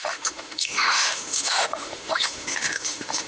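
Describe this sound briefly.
Close-miked eating: crackly crunching and chewing of crisp fried chicken crust, with several longer wet slurps of thick sauced noodles.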